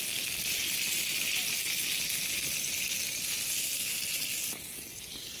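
Scrambled egg and hot dogs sizzling on a portable camp griddle, a steady hiss that drops off and turns quieter about five seconds in.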